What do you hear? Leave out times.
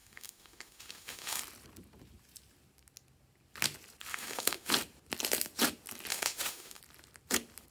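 Hands squishing, stretching and folding a large mass of glossy slime with foam beads mixed in: sticky crackling and sharp popping clicks from air pockets, in clusters with short pauses between handfuls.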